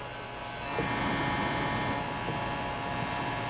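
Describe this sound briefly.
Handheld electric heat gun running with a steady fan hum and whine.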